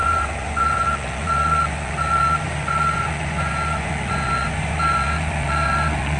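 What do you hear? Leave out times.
Komatsu D31EX crawler bulldozer reversing.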